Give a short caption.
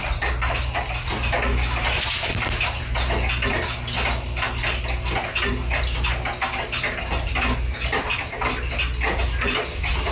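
1930s Kienzle 'Round Top' German grandfather clock's pendulum movement ticking steadily and faintly.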